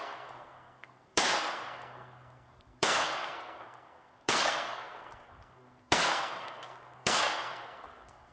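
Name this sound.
pistol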